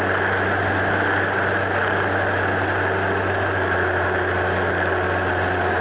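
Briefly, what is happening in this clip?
Onboard sound of an Airfield 1400mm T-28 RC warbird in flight: its electric motor and propeller whine steadily.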